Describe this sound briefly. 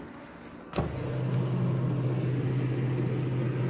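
Two knocks.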